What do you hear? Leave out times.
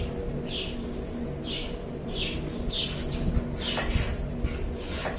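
A small bird chirping over and over.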